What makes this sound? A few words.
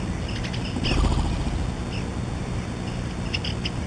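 birds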